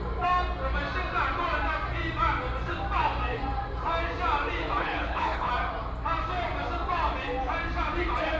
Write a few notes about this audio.
Walking through the site in protest, People and students occupied the Legislature Yuan